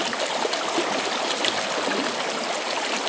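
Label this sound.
stream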